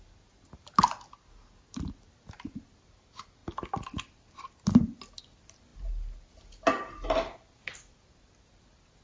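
Green slime being squeezed out of a small plastic bottle into a tub of other slimes: irregular wet squelches and clicks. The loudest comes about five seconds in, with a longer pair of squishes around seven seconds.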